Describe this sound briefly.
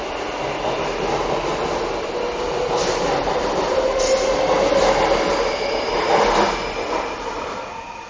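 Taipei Metro C381 train pulling out of the station, its motor whine rising in pitch as it picks up speed.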